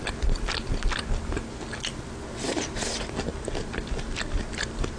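Close-miked chewing and wet mouth sounds of a person eating spicy seafood noodle soup, soft, with scattered light clicks and ticks.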